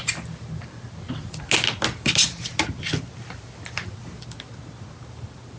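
Small scissors snipping a small decorative swirl piece: several short, sharp snips, most of them between about one and a half and two and a half seconds in.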